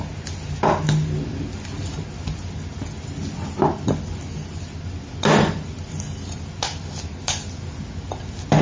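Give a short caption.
Dough being kneaded by hand in a glass bowl on a wooden cutting board: irregular knocks and thumps as the dough is pressed and the bowl shifts on the board.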